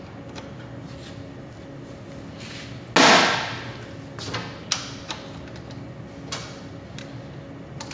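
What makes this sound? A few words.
hand tools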